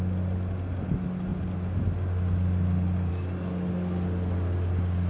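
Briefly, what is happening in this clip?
JAS 39 Gripen fighters' jet engines running at taxi power, a steady low drone that swells and fades a little.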